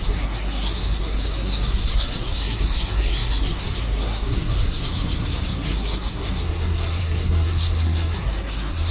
swallows at the trees near Malá chuchle
Velká Chuchle, Czech Republic